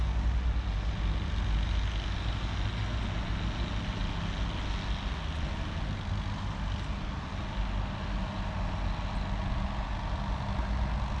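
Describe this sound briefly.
City street traffic: a continuous low rumble of vehicle engines and tyres, rising and falling as vehicles pass.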